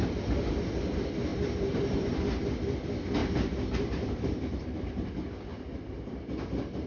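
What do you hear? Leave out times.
Running noise inside a Hankyu 7000-series electric commuter car: a steady rumble of wheels on rail with now and then a clack over rail joints.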